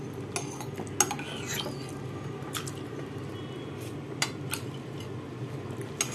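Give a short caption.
Scattered light clicks and clinks of an aluminium foil food tray and sauce cup being handled on a glass tabletop, over a low steady hum.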